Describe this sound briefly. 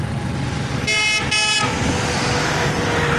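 Steady engine and road noise heard from a moving vehicle on a highway.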